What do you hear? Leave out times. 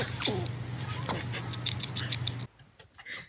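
Gray squirrel eating a snack: a run of small sharp nibbling and crunching clicks over a steady low hum.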